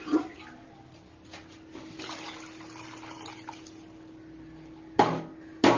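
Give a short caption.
Water pouring in a steady stream into a pot of mutton curry, splashing into the liquid, with a faint steady hum underneath.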